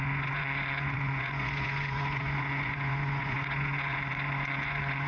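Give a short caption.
Small unmanned aircraft's motor and propeller running steadily, a droning hum that holds one pitch throughout, as picked up by the camera mounted on the airframe.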